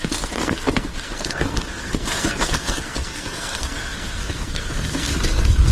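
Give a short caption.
Mountain bike rolling along a trail thick with dry fallen leaves: the tyres crackle through the leaves, the bike knocks and rattles over the rough ground, and a low rumble runs underneath.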